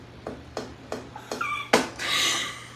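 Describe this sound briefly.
A man's stifled giggling off to the side.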